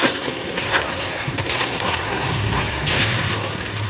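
A plastic spoon stirring thick, lumpy liquid-soap paste in a crock pot: soft squishing and scraping, with a short louder scrape just after the start.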